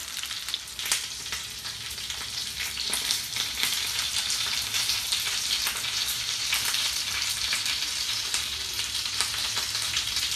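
Chicken fritters frying in shallow vegetable oil in a frying pan over very low heat: a steady sizzling hiss with many small pops.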